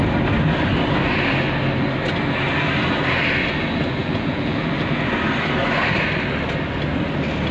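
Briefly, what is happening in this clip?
Car driving on city streets, heard from inside the cabin: steady tyre and road noise over a low engine hum, with a few brief swells of hiss from passing traffic.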